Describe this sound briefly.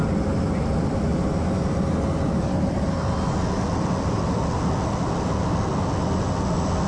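Light propeller plane's engine and airflow running steadily, heard from inside the cabin in flight.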